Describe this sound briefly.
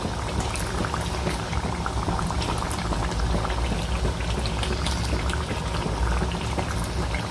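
Tomato-onion masala simmering and bubbling steadily in an aluminium pot over a low gas flame.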